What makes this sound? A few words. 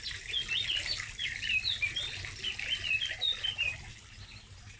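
birds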